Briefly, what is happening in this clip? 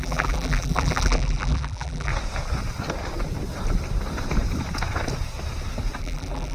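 Mountain bike descending a rough trail: wind rushing over the microphone with tyres rolling over dirt and rocks and the bike's chain and frame rattling in quick, irregular knocks over bumps.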